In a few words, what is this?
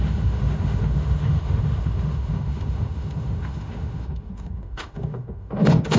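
tonneau cover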